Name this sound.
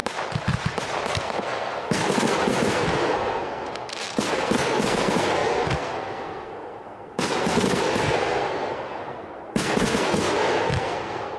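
fireworks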